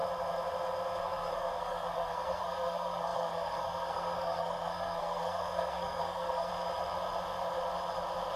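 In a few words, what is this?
drone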